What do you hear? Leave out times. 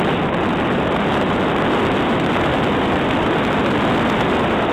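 Loud, steady drone of a small aircraft in flight, its engine and propeller mixed with rushing air, heard from a camera mounted on the wing.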